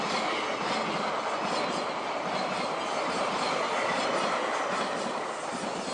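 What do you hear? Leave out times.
Container flatcars of a long freight train rolling past at speed: a steady loud rumble with rapid clickety-clack of the wheels over the rails.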